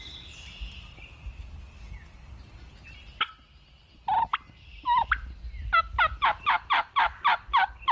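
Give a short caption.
Turkey yelping.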